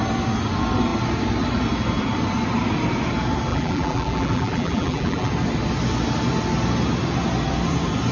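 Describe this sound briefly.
BLOHM Precimat CNC creep-feed surface grinder running.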